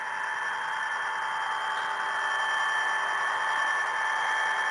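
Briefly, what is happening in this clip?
HO-scale model freight train running through a yard, giving a steady high-pitched whining squeal.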